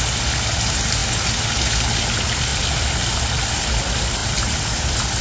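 Steady rushing and splashing of a small waterfall falling into a pond, with a low, even rumble underneath.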